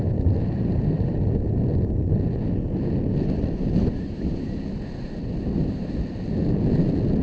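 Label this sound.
wind noise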